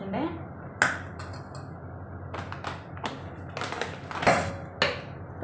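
Metal spoon knocking and scraping against a steel pot and a jar while flour is scooped, heard as a scattered series of sharp clicks and taps, about six in all.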